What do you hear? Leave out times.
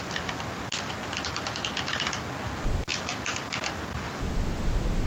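Computer keyboard typing, faint, in four short runs of key clicks with pauses between them.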